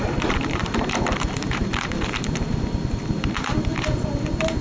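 Plastic Rubik's Cube layers being turned rapidly by hand, giving an irregular run of sharp clicks and clacks.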